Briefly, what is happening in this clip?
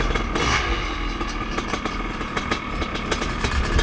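Honda CR500's single-cylinder two-stroke engine running at low revs as the motorcycle rolls slowly, with a steady rapid firing rhythm and a few dull low thumps.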